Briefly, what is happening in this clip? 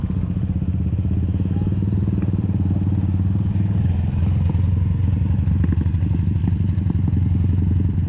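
Off-road vehicle engine running steadily under way.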